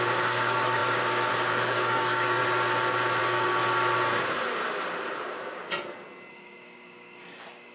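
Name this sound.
lathe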